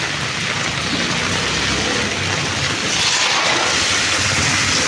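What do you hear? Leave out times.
Steady rain with traffic passing on wet, flooded road.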